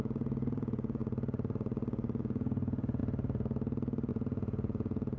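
A BMW G650 Xchallenge's single-cylinder thumper engine runs steadily at low revs. Its firing strokes come as a rapid, even pulse, with no revving.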